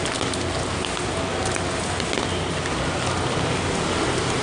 中正區，Zhongzheng Dist., Taipei City - Sweeping the Road under the Rain.
Road sweeper worker cleaning city side walk with broom in rainy morning in Zhongzheng Taipei.
Zoom H2n MS